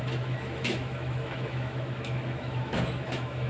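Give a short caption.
Fried chicken pieces being lifted out of a wok of hot oil with a wire spider strainer, which clinks against the wok and a metal colander several times, over a steady low hum of kitchen equipment and the sizzle of the oil.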